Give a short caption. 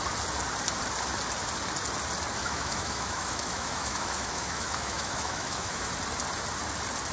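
Heavy rain falling steadily, a dense even hiss of drops with no thunder in it.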